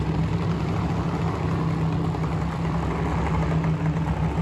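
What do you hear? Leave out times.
Lamborghini Huracán Performante's 5.2-litre naturally aspirated V10 running at a steady idle.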